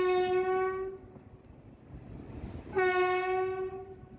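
Indian Railways locomotive horn sounding two blasts at one steady pitch, each a little over a second long, the second about three seconds after the first.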